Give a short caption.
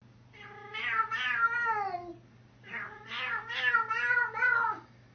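Domestic cats meowing: two long, wavering meows.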